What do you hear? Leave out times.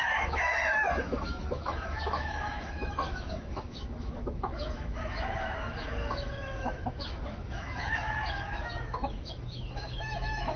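A flock of chickens clucking.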